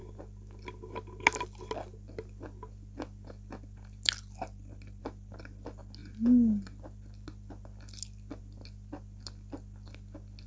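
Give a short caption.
Close-up crunching and chewing of wet chunks of Slavyansky edible chalk.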